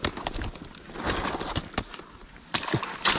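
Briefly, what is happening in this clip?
Irregular rustling and scattered clicks and knocks of a trap cage being handled.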